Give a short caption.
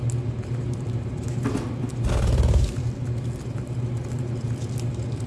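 Budgerigars pecking and husking seed in terracotta dishes.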